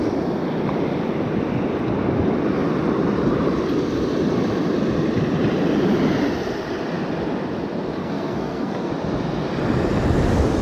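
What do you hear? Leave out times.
Wind rushing over the microphone, with surf breaking on the shore beneath it.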